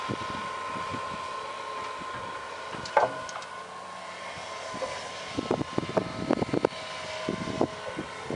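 John Deere 230C LC hydraulic excavator working at a distance: a steady engine drone with a high whine, and knocks and clanks from the bucket and arm as it digs and swings. A sharp clang comes about three seconds in, and a cluster of clanks follows in the second half.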